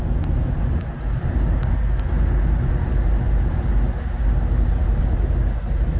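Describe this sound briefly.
Classic car engine running under way, heard from inside the car with the window open, with steady low drive and road noise.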